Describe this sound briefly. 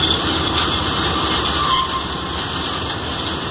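Diesel locomotive engine running with a steady rumble as the train moves.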